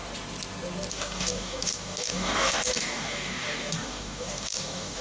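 Light clicks and taps of a plastic fidget spinner being handled and flicked between the fingers, with a short scrape and a louder click about two and a half seconds in and another sharp click about four and a half seconds in.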